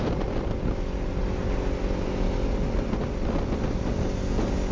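Kawasaki Ninja 300's parallel-twin engine running at steady high revs at highway speed, with wind rushing over the microphone.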